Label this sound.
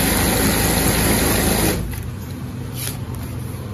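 sewing machine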